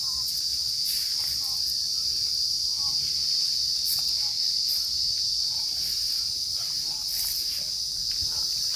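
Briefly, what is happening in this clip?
Steady, high-pitched drone of insects in the daytime countryside, with a few sharp clicks now and then.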